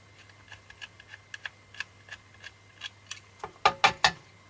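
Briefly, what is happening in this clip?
Small screwdriver turning screws out of a hard ABS plastic case: a scatter of small clicks and scrapes.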